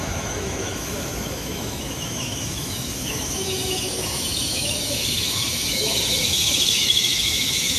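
N700S Shinkansen train coming to a stop at the platform: a steady high hiss over a low rumble that grows louder toward the end.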